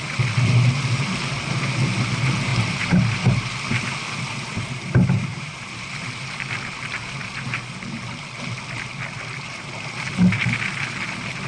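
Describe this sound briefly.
Water rushing and gurgling along the hull of a J/24 sailboat moving at about 7 knots, with irregular low thumps throughout.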